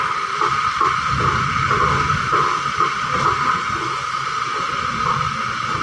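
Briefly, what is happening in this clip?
Chicken feet sizzling in a wok over a portable gas burner, with a steady hiss throughout, while a metal ladle scrapes and knocks against the pan in irregular strokes as they are stirred.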